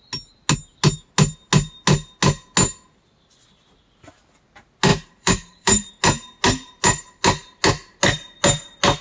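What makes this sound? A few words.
hammer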